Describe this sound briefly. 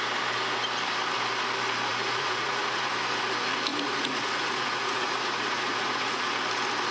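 Metal lathe running with a steady mechanical drone and hum during a facing cut.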